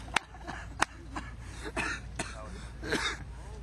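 Men laughing in short, breathy bursts, with two sharp clicks in the first second.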